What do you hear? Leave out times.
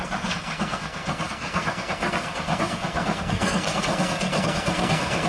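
Steam locomotive hauling a train of passenger coaches approaching, its running sound growing steadily louder.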